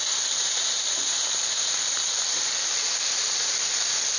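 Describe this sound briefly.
Sausages sizzling in hot fat on a metal saj griddle: a steady, high hiss.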